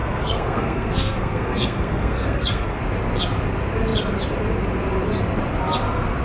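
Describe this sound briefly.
A bird chirping over and over.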